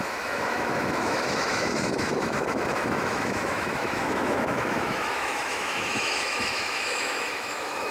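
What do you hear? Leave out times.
Airbus A350-1000's twin Rolls-Royce Trent XWB-97 turbofans heard from the ground as the airliner flies past.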